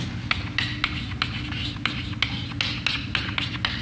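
Chalk on a blackboard while symbols are written: a quick, uneven run of short, sharp taps and scrapes, about three a second, over a steady low room hum.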